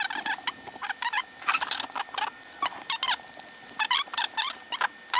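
Plastic card edge squeaking and scraping across a CPU's metal heat spreader as it spreads a thin layer of thermal paste, in quick irregular runs of short, high squeaks as the card is worked back and forth.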